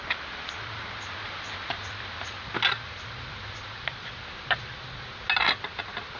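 A kitchen knife cutting through a roll of dough and knocking against a wooden board: scattered sharp knocks and taps, the loudest a quick cluster of knocks near the end.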